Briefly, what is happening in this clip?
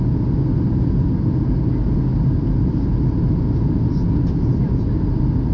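Steady cabin noise of a Boeing 737-800 airliner in flight, heard from a window seat: a constant deep rumble of the CFM56 engines and rushing air, with a faint steady hum over it.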